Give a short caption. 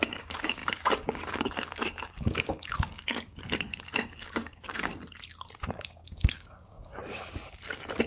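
Close-miked eating of spicy carbonara instant noodles: continuous wet chewing with many sharp mouth clicks, and noodles slurped in from chopsticks.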